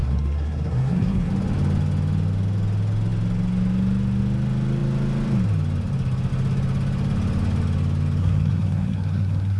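Motorhome's gasoline engine heard from inside the cab while driving: its note climbs slowly as the vehicle gathers speed, drops sharply a little past halfway, as at a gear change, then holds steady.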